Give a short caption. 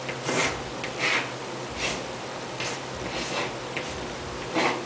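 Chalk scratching on a blackboard in about a dozen short, irregular strokes as lines are drawn, over a low steady hum.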